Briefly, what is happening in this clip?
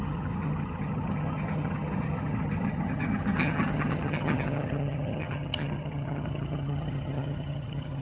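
John Deere 26G mini excavator's diesel engine running and working harder under hydraulic load as the arm drags a junked car body out, with a few sharp metal knocks from the wreck.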